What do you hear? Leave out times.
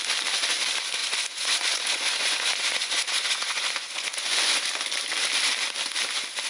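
Panko bread crumbs being dry-toasted in a steel frying pan: a dense crackle.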